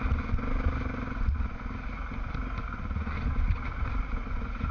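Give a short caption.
Dirt bike engine running at steady, low revs while ridden along a rough trail, picked up by a helmet-mounted camera, with a low buffeting rumble underneath and a few light clicks.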